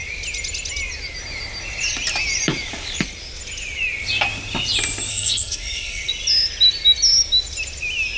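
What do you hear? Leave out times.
Outdoor ambience of several small birds chirping and singing, over a steady low rumble.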